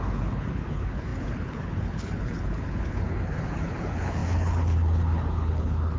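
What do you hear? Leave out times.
Night street noise: a steady rush of road traffic.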